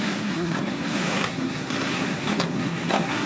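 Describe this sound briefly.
Scissors cutting through a piece of thin cardboard: faint, uneven snips of the blades through the board.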